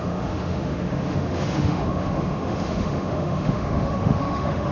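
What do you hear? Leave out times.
Steady low outdoor background rumble with faint held tones and a few small clicks.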